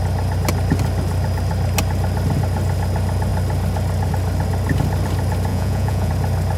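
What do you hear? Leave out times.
A Piper single-engine plane's piston engine and propeller running steadily, heard from inside the cockpit.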